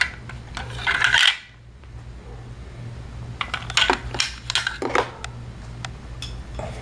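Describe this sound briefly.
Hard plastic toy pieces clattering: a toy crate and chunks of toy coal drop through a plastic engine-shed playset's chute and land in a plastic wagon.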